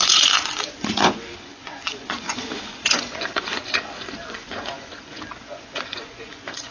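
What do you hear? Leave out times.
Crunchy bites and chewing of a crisp thin-crust pizza slice.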